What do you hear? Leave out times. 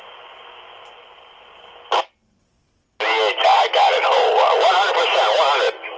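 Handheld FM transceivers receiving a 2-meter amateur repeater.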